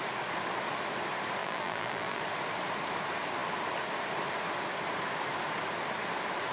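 Steady rush of a mountain stream flowing over stones, with a few faint high chirps heard twice.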